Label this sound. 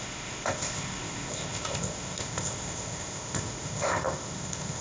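Lego bricks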